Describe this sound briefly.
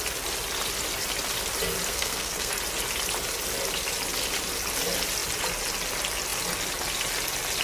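Breaded catfish nuggets frying in hot oil in a cast-iron skillet: a steady, even sizzle with fine crackling.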